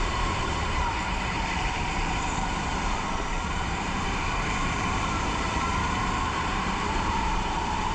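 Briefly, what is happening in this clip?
Onboard sound of a racing rental kart at speed: its motor runs continuously.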